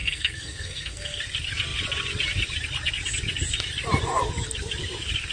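Insects chirring steadily in a fast, even trill, faint, over a low background rumble.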